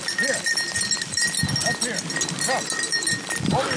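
Dry grass and brush swishing and crackling as someone walks through tall dead cover, with a few short voice-like calls that rise and fall in pitch.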